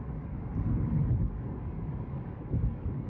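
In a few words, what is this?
vehicle engine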